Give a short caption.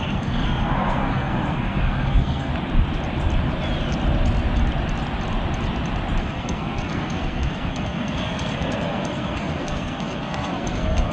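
Fishing reel being cranked to retrieve a topwater lure, with faint regular ticking over the low noise of calm water and open air.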